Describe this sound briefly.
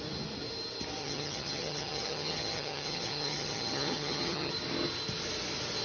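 Carpet extractor's vacuum motor running steadily while the extraction wand is drawn across wet carpet, pulling up the cleaning water: an even rushing whine with a thin high tone over it.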